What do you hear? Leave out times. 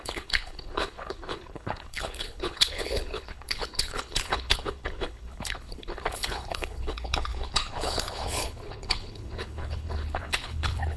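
A person chewing and crunching food close to a clip-on microphone, with many crisp crunches in quick succession.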